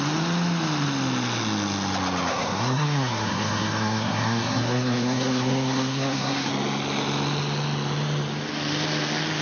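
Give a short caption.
Diesel pulling tractor at full throttle, dragging a weight sled. Its engine note dips and recovers under load.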